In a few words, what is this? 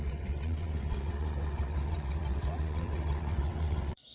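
tractor engine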